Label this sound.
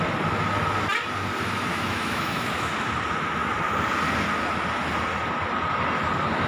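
traffic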